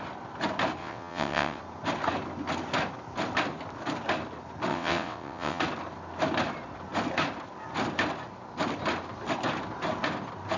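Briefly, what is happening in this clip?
A hydraulic lowrider pickup hopping its front end over and over.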